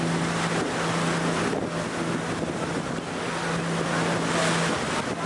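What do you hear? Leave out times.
A tour boat's engine running with a steady low hum, mixed with wind buffeting the microphone and the sea washing past.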